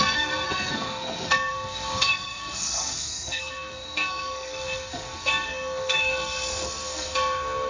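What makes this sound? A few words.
steam locomotive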